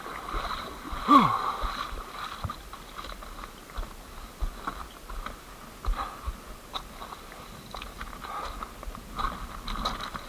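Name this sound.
water splashing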